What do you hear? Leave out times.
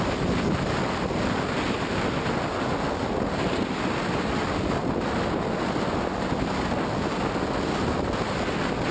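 Steady wind rush on a microphone mounted on a Honda ST1100 Pan European touring motorcycle cruising at motorway speed.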